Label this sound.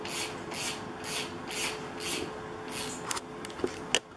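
ratchet wrench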